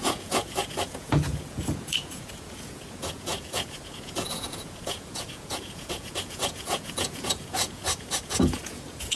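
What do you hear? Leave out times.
Small stiff brush scrubbing black weathering chalk onto the ribbed side and door of an O scale model boxcar.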